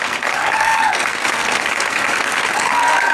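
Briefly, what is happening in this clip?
Audience clapping.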